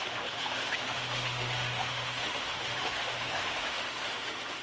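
Steady rushing, water-like noise with a low, steady hum underneath, fading out near the end.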